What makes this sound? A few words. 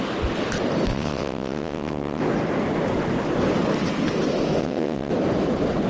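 river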